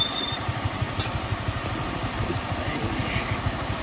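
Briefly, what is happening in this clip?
Motorcycle engine running steadily while riding, a fast even low rumble under road and wind noise.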